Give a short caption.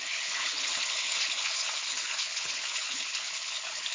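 Masala-coated Indian mackerel sizzling in hot oil in a frying pan as the fish are laid in one after another.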